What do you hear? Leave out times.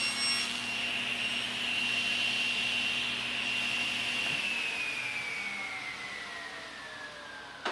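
SawStop table saw switched on, its motor and blade running up to a steady high whine.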